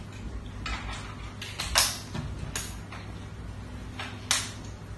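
A few light, scattered knocks and scuffs, the sharpest about two seconds in, over a steady low hum of room tone.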